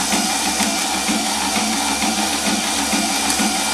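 Fischertechnik robotic arm with a pneumatic hand running, its small electric motors and pneumatic compressor whirring steadily with a fast pulsing while the arm moves and the fingers are actuated one after another.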